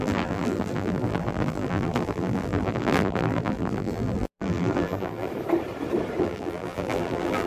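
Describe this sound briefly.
Express passenger coach running at speed, its wheels and carriage rattling on the track, heard from the open coach door.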